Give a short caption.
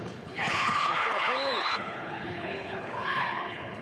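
Indoor volleyball in a gym: players' and spectators' shouts echo through the hall, with thumps of the ball being hit and bouncing on the court.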